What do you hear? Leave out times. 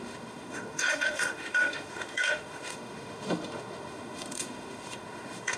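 Scattered metal clinks and clicks, several with a short ringing tone, as metal oil-slinger paddles and their bolts are set onto a Ford Model T flywheel and bolted down.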